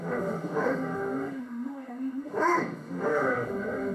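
A Weimaraner puppy and its older sister growling and barking at each other in play, with one loud bark about two-thirds of the way in.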